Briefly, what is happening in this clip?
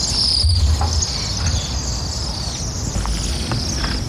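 A large flock of Bohemian waxwings calling in flight: many high, thin trills overlapping into a continuous chorus.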